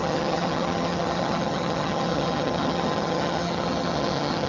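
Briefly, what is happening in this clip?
Skate sharpening machine's motor and grinding wheel running steadily while a steel skate blade is ground against the wheel.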